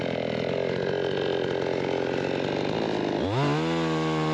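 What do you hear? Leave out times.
Two-stroke gas chainsaw running at high revs while cutting through a small tree trunk. Its pitch drops and climbs again several times as it bites into the wood and is revved back up.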